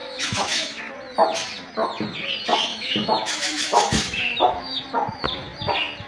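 A mother hen clucking repeatedly while her brood of chicks keeps up a stream of high, short, falling peeps.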